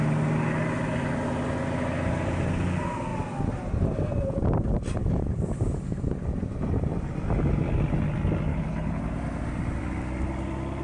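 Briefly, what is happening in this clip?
Engine running loud, its pitch rising and falling with the throttle.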